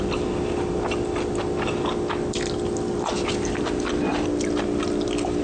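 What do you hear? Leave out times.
Close-up mouth sounds of glass noodles being chewed.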